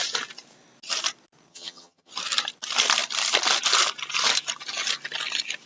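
Packaging being unwrapped by hand: irregular bursts of rustling and crinkling, busier and more continuous in the second half.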